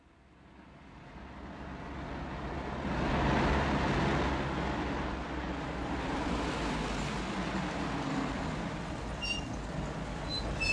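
A bus driving along a road toward the listener: its engine and tyre noise fade in from silence, grow loudest about three and a half seconds in, then run on steadily.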